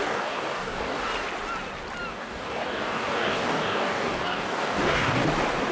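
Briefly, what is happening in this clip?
Looped beach ambience of surf.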